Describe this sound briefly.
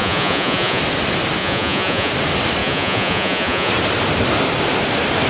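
Water rushing down from the dam in a steady, even rush that does not break or change.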